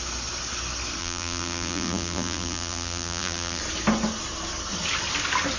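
Kitchen faucet running steadily into a nonstick frying pan held in a stainless steel sink, water splashing as a hand rinses and rubs the pan; the flow cuts off at the very end.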